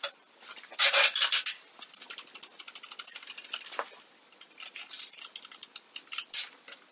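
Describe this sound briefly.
Metal clicks and rattles of a magnetic drill press being handled at its chuck.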